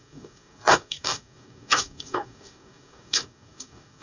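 A handful of short, soft clicks and rustles scattered over a few seconds, the loudest about a second in, from hands handling hair and a hat close to the microphone.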